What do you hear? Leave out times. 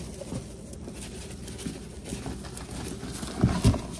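Comet cleansing powder shaken from its can onto wet sponges: a soft, faint pattering hiss, broken by a few sharp knocks.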